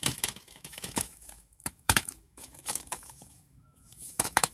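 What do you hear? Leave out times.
Plastic DVD cases being handled and shuffled: a run of irregular sharp clicks and clacks mixed with short rustling and crinkling.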